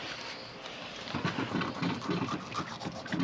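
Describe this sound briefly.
Fillet knife cutting through a blackfin tuna's tough skin and flesh: a series of sharp crackling clicks as the blade works along the fish.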